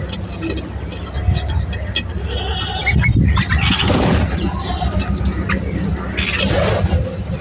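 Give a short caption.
House crows giving scattered harsh caws while feeding, with a few bursts of wing flapping as birds take off.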